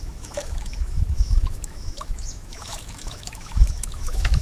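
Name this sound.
wind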